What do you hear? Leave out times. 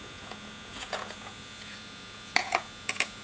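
A Toshiba SSD being handled and set into a laptop's hard-drive bay.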